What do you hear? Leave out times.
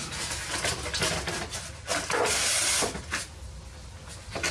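Handling noises from setting up a tablet on a wooden easel's ledge: scattered knocks and clicks.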